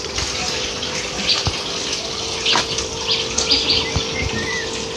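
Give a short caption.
Water dripping and splashing in an aerated outdoor fish tank, over a steady hum.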